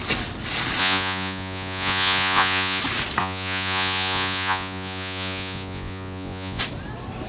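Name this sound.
plastic bag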